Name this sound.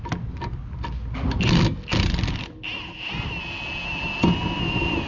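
impact wrench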